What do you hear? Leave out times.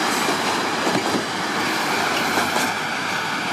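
Container wagons of a freight train rolling past close by, the wheels clattering steadily over the rail joints.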